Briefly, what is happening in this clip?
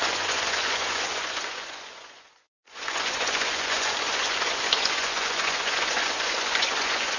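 Heavy rain falling, a dense steady hiss of drops.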